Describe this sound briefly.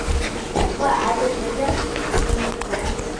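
Saint Bernard and Parson Russell terrier at play: short dog vocal noises with sharp clicks of chomping jaws scattered through.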